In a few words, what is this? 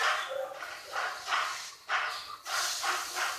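dog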